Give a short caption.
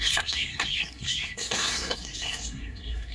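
Birds chirping and twittering in quick short calls, with a couple of sharp clicks and a low rumble underneath.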